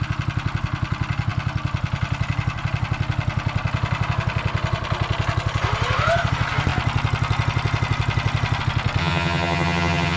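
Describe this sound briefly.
Engine of a Motor Sich walk-behind tractor running steadily as it works a plot with a reversible plough hitched behind.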